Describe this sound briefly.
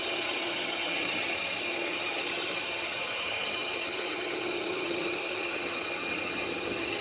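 Griot's Garage G15 15 mm long-throw orbital polisher running steadily on speed 4 while its foam pad works finishing sealant over a painted panel.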